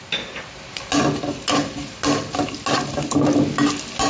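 Metal spatula scraping and striking a wok about twice a second, stirring sliced shallots frying in hot pork lard, over a faint sizzle. The strokes begin about a second in, each with a short ring from the wok.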